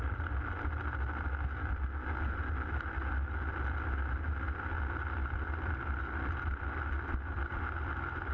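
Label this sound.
ATV engine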